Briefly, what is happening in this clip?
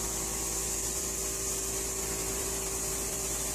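Compressed-air spray gun spraying a top coat of finish onto cabinets.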